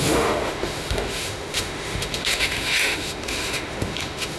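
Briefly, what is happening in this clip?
A square of origami paper rustling and crinkling as hands fold and crease it against a cutting mat, in scattered short crackles.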